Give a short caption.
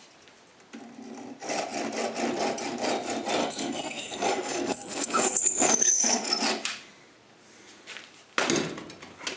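Hand file scraping back and forth.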